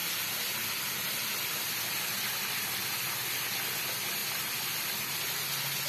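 Heavy rain falling, a steady hiss that does not let up.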